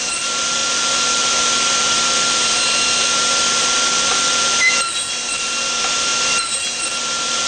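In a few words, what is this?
table saw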